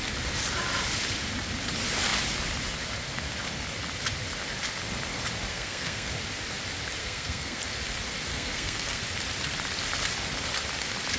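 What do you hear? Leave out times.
Steady heavy rain from Hurricane Helene falling on the woods, with a low rumble of wind on the microphone.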